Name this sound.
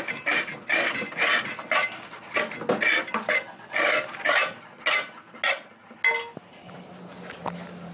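scraper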